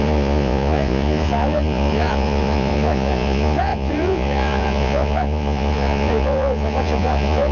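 A loud, steady engine drone that holds the same pitch throughout, with voices and laughter over it.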